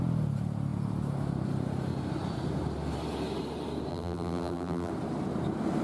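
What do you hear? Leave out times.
Heavy diesel trucks driving past in a convoy, their engines running with a steady low drone.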